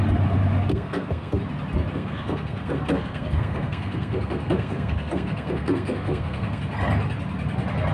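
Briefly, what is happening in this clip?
A boat's engine running.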